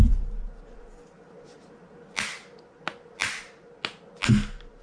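Sharp knocks of a screwdriver being banged on a tight-fitting part of a Penn International 20 fishing reel to drive it out: a loud knock at the start, then five more at uneven gaps over the next few seconds.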